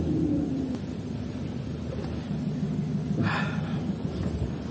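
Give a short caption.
4x4 pickup truck's engine running under load on a rough dirt track, its pitch rising and falling, with a few sharp knocks later on. Heard from the open truck bed.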